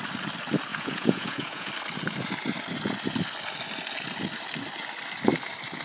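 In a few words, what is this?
gushing water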